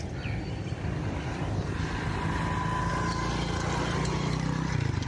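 A small motorcycle engine running steadily close by, its low hum changing note about four and a half seconds in.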